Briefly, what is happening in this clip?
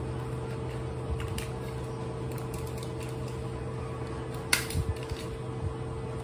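A handful of short, sharp crackling clicks as a disposable diaper's plastic and tape tabs are handled and fastened on a baby monkey.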